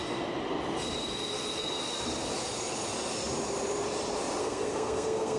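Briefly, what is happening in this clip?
Stockholm metro train pulling out of an underground station along the platform: a steady rumble of wheels on rail with high wheel squeal, and a motor whine rising in pitch as it gathers speed.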